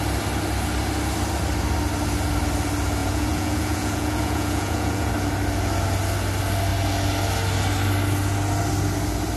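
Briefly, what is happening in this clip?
Hitachi hydraulic excavator's diesel engine running steadily under load as it digs and swings wet soil, with a few brief sharp knocks.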